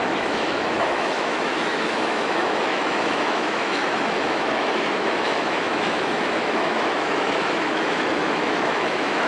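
New York City Subway train running into an underground station: a loud, steady noise of wheels on rails that holds at the same level throughout.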